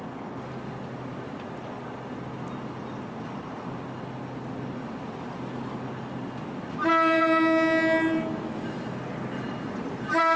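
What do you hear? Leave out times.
Horn of an NJ Transit ALP-46 electric locomotive sounding four long blasts as the train approaches.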